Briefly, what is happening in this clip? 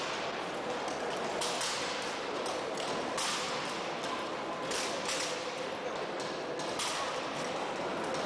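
Drill rifles being spun, slapped and caught by a drill team.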